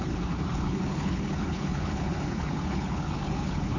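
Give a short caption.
Large-scale live steam locomotive running along the track, heard from on board: a steady mechanical running rumble with wheels on the rails.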